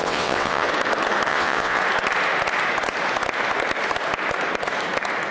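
Audience applauding loudly and steadily, cheering a kettlebell lifter on through the last minute of her set.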